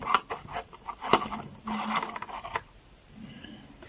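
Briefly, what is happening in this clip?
Light clicks and scrapes of a clear plastic protector case being handled and turned in the hand.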